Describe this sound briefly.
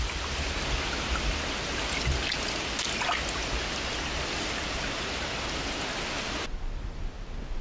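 Steady rushing of a nearby stream.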